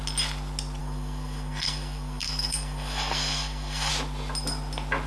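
Light metallic clinks as a bolt and washers are handled and fitted through the front axle carriage frame on the tractor's front end: one sharp clink about two seconds in, then a few lighter ones. A steady low hum runs underneath.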